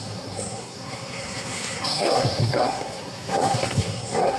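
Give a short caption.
Insects chirring steadily.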